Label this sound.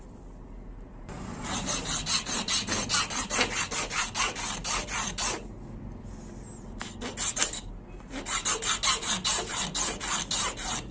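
file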